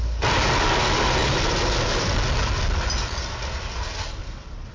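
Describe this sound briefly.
Low rumble of a truck engine and traffic.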